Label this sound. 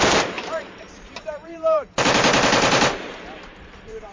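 machine gun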